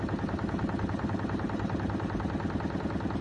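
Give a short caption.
Motorboat engine running steadily under way, a loud, even, rapid chugging.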